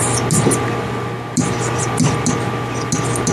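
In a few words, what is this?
stylus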